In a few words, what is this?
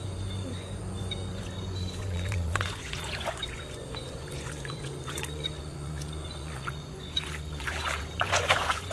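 water splashing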